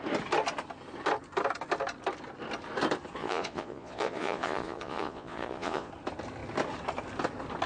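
Camper van cab rattling and clattering as it drives over a rough, rocky dirt road: sharp, irregular knocks and clicks, several a second.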